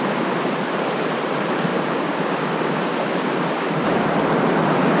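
Mountain stream rushing over rocks and rapids: a steady, even roar of running water that grows slightly fuller and louder about four seconds in.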